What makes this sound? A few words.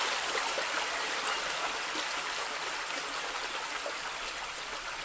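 stream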